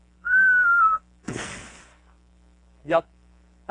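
A person whistling one clear note for under a second, sliding slightly down in pitch. A short breathy hiss follows, and a brief spoken sound comes near the end.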